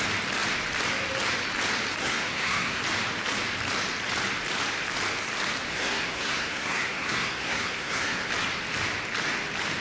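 Audience applauding in unison, clapping together in a steady rhythm of about three claps a second.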